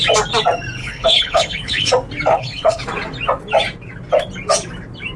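Aseel chickens clucking as they feed, a quick run of short notes, about two to three a second.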